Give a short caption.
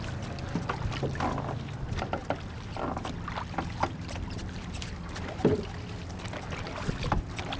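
Paddles of a war canoe crew stroking through the water, with irregular splashes and sharp knocks of paddles against the hull.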